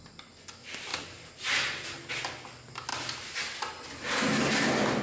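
Screwdriver turning a circuit breaker's terminal screw, with small scrapes and clicks of metal, and a louder rubbing noise about four and a half seconds in.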